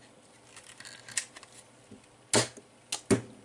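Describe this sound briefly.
Nerf Doublestrike foam-dart blaster going off.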